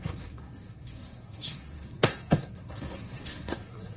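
Cardboard box being handled while its packing-tape seam is worked open: light scrapes and taps on the cardboard, with two sharp knocks in quick succession about two seconds in.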